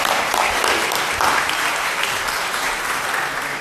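Applause: one person's hand claps close to the microphone, loud and sharp at about three a second for the first second and a half, over the scattered clapping of the room, which fades away toward the end.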